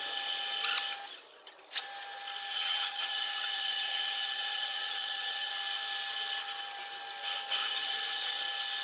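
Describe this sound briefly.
Metal lathe running with a steady whine while a cutting tool turns down a metal workpiece held in its chuck.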